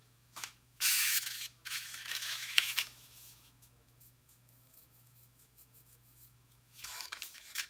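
Folded textured cardstock pieces rustling and sliding across a tabletop as they are handled, in several short bursts, the loudest about a second in and another near the end.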